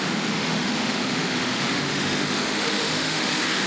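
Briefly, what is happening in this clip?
Several small racing kart engines running together at racing speed, their pitches rising and falling as the karts go around the oval.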